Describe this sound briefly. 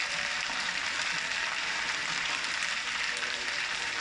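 Finely chopped cauliflower and green peas frying in hot oil in a pan, a steady sizzle.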